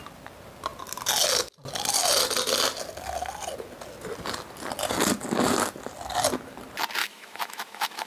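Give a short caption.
A person chewing crunchy food close to a clip-on microphone.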